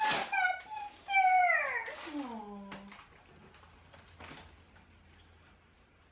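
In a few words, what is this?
voice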